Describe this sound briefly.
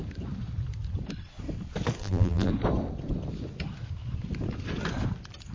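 Wind buffeting the microphone in a steady low rumble, with scattered knocks and clunks from gear being handled on the deck of a jon boat.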